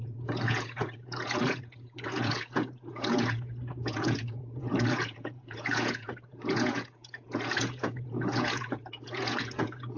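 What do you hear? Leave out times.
Electrolux LDD16 top-load washer agitating a load of clothes in water at medium level.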